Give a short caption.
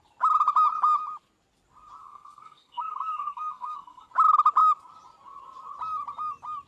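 Local Indonesian zebra dove (perkutut) singing steadily.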